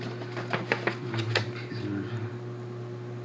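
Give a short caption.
Hands fumbling with small plastic parts.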